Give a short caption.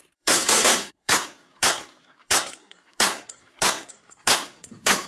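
Gunshots.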